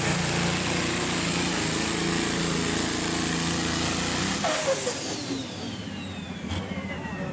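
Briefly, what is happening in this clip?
John Deere pro stock pulling tractor's turbocharged diesel engine at full power under load.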